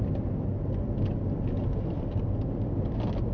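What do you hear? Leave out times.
Steady road and engine noise of a moving car, heard from inside the cabin, with a few faint clicks.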